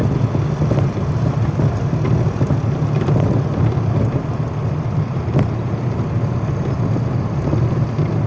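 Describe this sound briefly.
Steady low engine and road rumble heard from inside a moving vehicle.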